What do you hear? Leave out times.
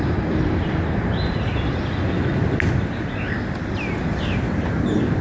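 Outdoor garden ambience picked up by a smartphone microphone: a steady low background rumble with birds chirping now and then.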